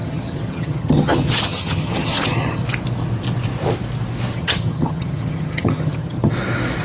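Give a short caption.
Glue stick rubbing over paper templates laid on aluminum plate, in irregular scraping strokes, with a few light clicks and knocks of handling.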